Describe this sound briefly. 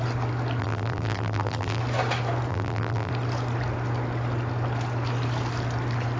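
Steady trickling, splashing pool water over a constant low hum, with a few sharp splashes as a dog snaps at and dips its head into the water.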